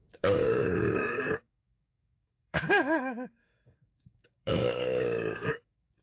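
A man's loud belches after gulping carbonated Mountain Dew. Two long belches of about a second each come about a second and four and a half seconds in, and each is followed a couple of seconds later by a shorter, wavering one.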